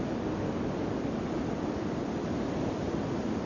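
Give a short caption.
Strong wind blowing in a steady, rushing gust.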